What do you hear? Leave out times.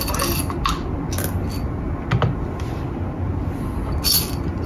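Small clicks, taps and rustles of coffee-brewing gear being handled.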